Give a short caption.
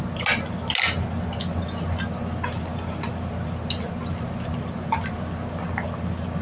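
Water being drunk from glass mugs: faint swallows and small wet mouth sounds over a steady low hum.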